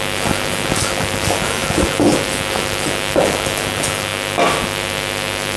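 Butcher's knife cutting down through ram meat and fat and tapping the wooden chopping block: a handful of soft knocks, the sharpest about three and a half and nearly four and a half seconds in.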